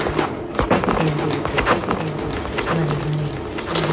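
Several short slurping sips of coffee, over low tones that come and go about once a second.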